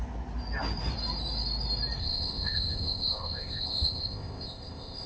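Train wheels squealing against the rails: a steady high-pitched squeal that starts about half a second in, shifts slightly in pitch partway through and fades near the end, over the low rumble of the moving train.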